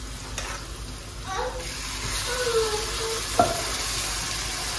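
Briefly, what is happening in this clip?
Onions frying in oil in a pot, sizzling, with the ladle stirring.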